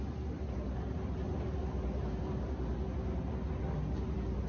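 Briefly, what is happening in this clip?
Steady low engine drone with a constant hum, and over it scattered sharp clicks and taps of a knife working along the backbone of a large yellowfin tuna.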